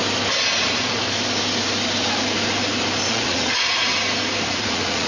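Industrial vegetable dicing machine and its conveyors running: a loud, steady mechanical noise with a low hum underneath.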